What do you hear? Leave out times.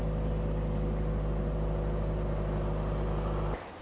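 A motor vehicle's engine running with a steady low hum.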